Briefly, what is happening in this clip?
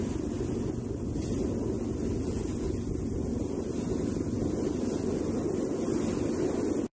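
Steady rushing noise of a ferry under way, with wind on the microphone and water along the hull.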